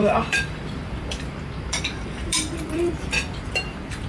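Metal spoons and forks clinking and scraping against ceramic plates as several people eat, with scattered sharp chinks throughout.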